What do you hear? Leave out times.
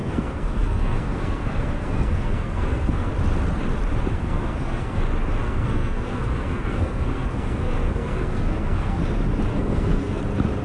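Wind buffeting the microphone of a bicycle-mounted camera at road-riding speed: a steady low rumble of noise that swells and dips irregularly.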